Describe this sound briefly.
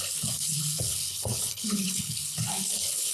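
Chopped onion and garlic sizzling in oil in a frying pan, with a steady hiss.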